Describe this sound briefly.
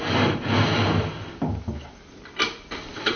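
Wooden lattice sliding door being fitted into its track in a hardwood cabinet: wood rubbing and scraping as the panel slides, broken by several sharp wooden knocks as it is lifted in and seated.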